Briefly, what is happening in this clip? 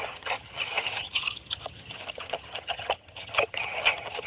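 Close-miked ASMR eating of spicy instant ramen noodles: wet slurping and chewing with many irregular small clicks and smacks.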